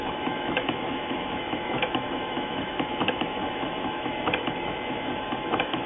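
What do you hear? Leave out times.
A mini-lathe turning a Teflon rod while a 12 V windshield-wiper gearmotor drives the threaded feed rod that pushes the rod through the collet.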